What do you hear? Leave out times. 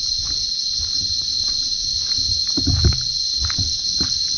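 A steady, high-pitched chorus of insects.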